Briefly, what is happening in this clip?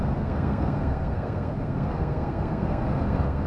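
Steady engine and tyre-on-road drone heard inside a vehicle's cab while it drives at speed, with some wind noise.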